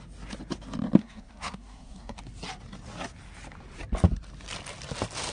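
Cardboard shipping box being opened by hand: scattered clicks and scrapes as the tab and flaps are pulled, then a stretch of crinkling from the plastic bag inside, about five seconds in.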